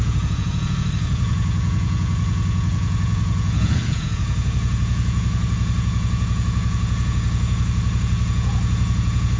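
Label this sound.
motorcycle engine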